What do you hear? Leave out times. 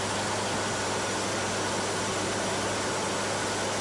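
Steady in-flight drone heard inside the cockpit of a WC-130J Hercules turboprop: a constant low engine hum under an even hiss of airflow.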